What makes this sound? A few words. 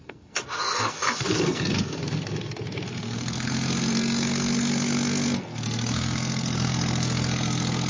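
boat engine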